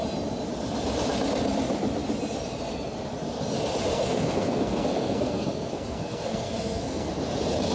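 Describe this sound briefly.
Freight train passing close by at speed.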